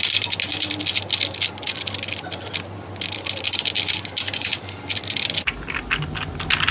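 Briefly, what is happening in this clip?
Plastic cylinder Rubik's puzzle being twisted and slid by hand: quick irregular runs of small plastic clicks as its layers turn and pieces slot into place, with short pauses between runs.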